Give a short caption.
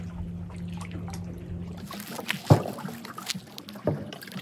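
Footsteps in sandals scuffing and knocking on rock and brushing through low shrubs.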